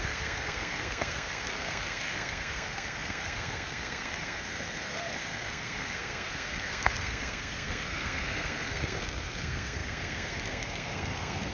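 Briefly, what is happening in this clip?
Heavy rain falling on ground, roofs and standing water: a steady hiss, with a few sharper single taps.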